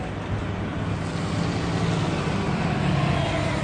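Airbus A330-300's twin GE CF6-80E1 turbofans at takeoff thrust as the airliner rolls down the runway: a steady jet noise that grows louder to about three seconds in as the aircraft passes, with a sweeping swish in the hiss.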